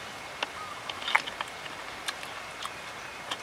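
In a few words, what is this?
clicks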